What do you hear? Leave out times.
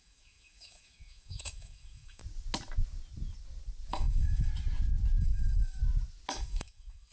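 Irregular sharp knocks of a knife chopping on a cutting board, with a few clinks, over a low rumble that comes and goes in two long stretches.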